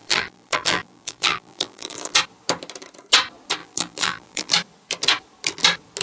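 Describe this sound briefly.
Small neodymium magnetic balls clicking and snapping together as blocks of them are pressed into place, in irregular sharp clicks.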